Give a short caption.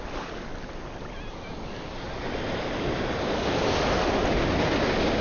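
Ocean surf breaking and washing up the beach in several long surges, with heavy wind buffeting the microphone.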